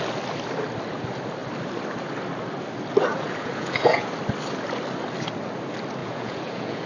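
Shallow river rushing over stones in a steady wash, with two brief sharper sounds about three seconds in.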